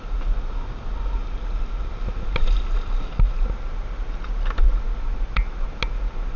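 Paddling a Dagger Caption solo canoe on flat water: paddle strokes in the water with about five sharp clicks and knocks in the middle of the stretch, over a steady low rumble.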